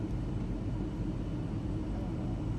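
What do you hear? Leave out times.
Steady low rumble of jet engine and airflow noise inside a Boeing 737 airliner's cabin on descent, with a faint steady whine above it.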